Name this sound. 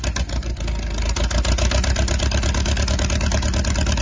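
crawler engine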